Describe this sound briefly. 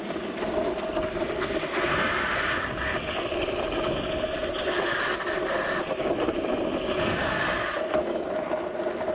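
Drift trike rolling fast down wet asphalt.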